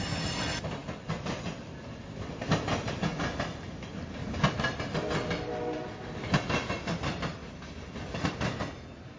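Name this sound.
train horn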